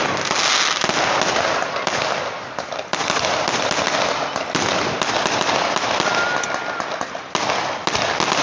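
Fireworks launching and bursting overhead: a rapid, irregular string of sharp bangs and crackles over a continuous hiss.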